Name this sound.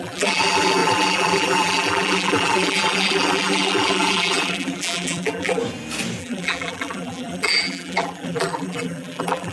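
tube bender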